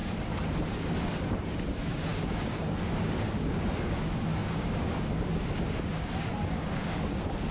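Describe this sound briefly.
Wind buffeting the microphone and water rushing past the hull of a fishing boat under way, over a steady low engine drone.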